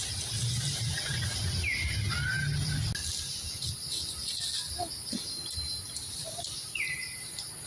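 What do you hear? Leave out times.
Outdoor jungle ambience.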